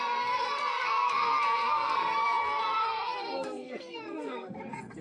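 Group of children shouting and cheering together at a lit ground firework, many voices at once, loud for about three and a half seconds and then dying away to a few scattered voices.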